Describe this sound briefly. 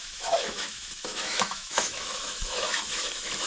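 Chopped vegetables sizzling as they fry in an aluminium pan on a gas burner, stirred with a metal spoon that scrapes and clicks against the pan again and again.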